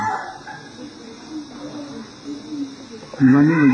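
A rooster crowing behind a man's speech, the crow fading out about half a second in. A quieter pause follows before the speech resumes near the end.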